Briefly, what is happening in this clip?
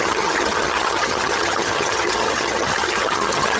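A shallow, rocky creek running over stones in small riffles: a steady rush of flowing water that stays even throughout.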